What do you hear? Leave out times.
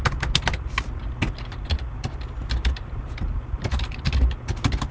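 Typing on a computer keyboard: a quick, uneven run of key clicks with short pauses, over a low steady hum.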